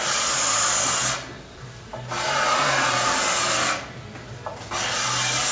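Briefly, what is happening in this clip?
Steel card scraper, flexed and pushed along a wooden board, taking fine shavings in long scraping strokes.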